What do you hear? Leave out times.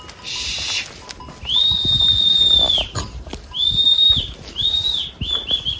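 Shepherd's herding whistles driving a flock of sheep.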